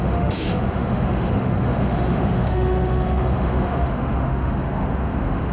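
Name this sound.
ambient rumble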